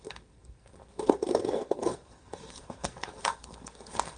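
Plastic mailer package being cut and torn open with a blade, the plastic crinkling and tearing. The loudest stretch comes about a second in and lasts about a second, with scattered smaller rustles and clicks around it.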